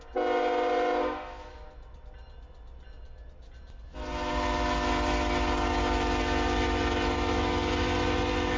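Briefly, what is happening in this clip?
Freight train diesel locomotive's air horn: two short blasts.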